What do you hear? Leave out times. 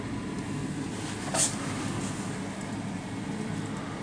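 Steady low mechanical hum.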